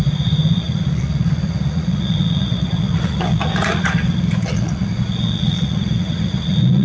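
Steady low mechanical rumble, like an engine running, that grows louder near the end, with a few light clicks and rattles about three and a half seconds in as a TV circuit board is lifted and turned over.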